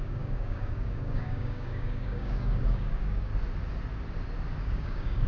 St Josef, Hamm, Germany - outside the church walking in
lingering for a moment outside the church, quiet and birds over the playground across the street, while activities picking up at nearby Victoria square, sounds of the church organ from inside, I walk in through the open doors….